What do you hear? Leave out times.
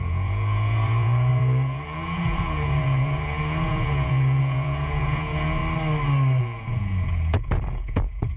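Small dirt bike's engine heard close from a bike-mounted camera, idling and revving up and down in repeated bursts.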